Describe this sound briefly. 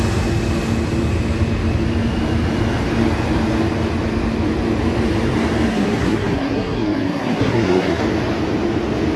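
R160 subway train pulling out of a station and accelerating past, its cars rumbling by on the rails with a steady motor hum throughout.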